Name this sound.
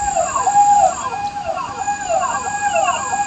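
animal calls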